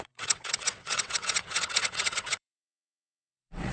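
A rapid run of sharp clicks, about eight a second, lasting about two seconds, then cutting off to dead silence.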